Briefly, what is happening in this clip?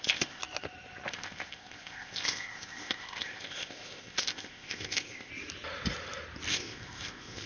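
Close-up eating sounds: chewing, lip smacks and wet clicks from a mouthful of rice and chicken curry eaten by hand.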